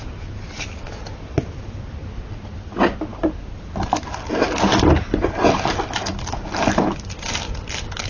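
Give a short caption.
Plastic shrink-wrap being torn off a deck of cards and crumpled, in scattered crackling bursts with small clicks.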